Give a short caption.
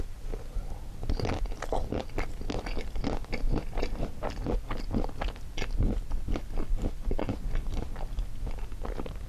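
Close-up chewing and biting of chocolate-coated marshmallow sweets, with many small crisp clicks and crunches.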